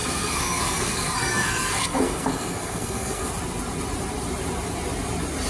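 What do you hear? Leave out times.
CNC jigsaw's vertical reciprocating blade cutting through a thick block of wood, a steady mechanical sawing noise.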